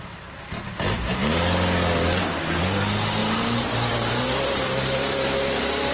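Off-road 4x4's engine revving hard under load as the vehicle claws up a steep muddy bank: about half a second in it rises sharply in pitch and stays at high revs, wavering up and down, with mud and tyre noise under it, easing off near the end.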